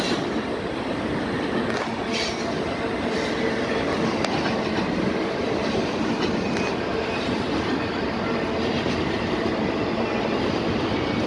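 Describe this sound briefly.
Double-stack intermodal freight cars rolling steadily past, with a continuous rumble of steel wheels on rail and a few sharp clicks.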